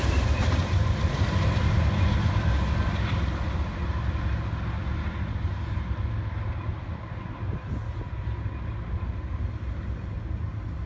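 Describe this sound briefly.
BNSF double-stack intermodal freight train passing close by: a loud, steady rumble of wheels on rail with clickety-clack over the joints.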